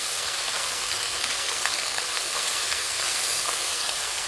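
Small mola fish frying in hot mustard oil in a wok: a steady, even sizzle just after the fish have gone into the oil.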